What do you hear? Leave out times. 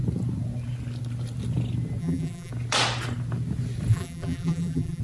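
Cat purring steadily in a close, low rumble.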